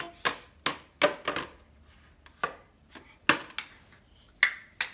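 Irregular clacks and knocks of a baby banging and stirring toys in a plastic bucket: about a dozen sharp hits, coming faster near the end.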